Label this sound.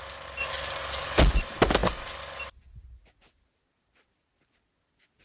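thumps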